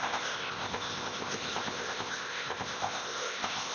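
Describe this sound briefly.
A train approaching and passing close by, its wheels running over the rails with a steady loud rush and many quick knocks.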